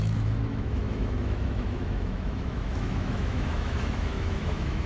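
Wind noise on the microphone over a low, steady vehicle hum, a little louder in the first half-second.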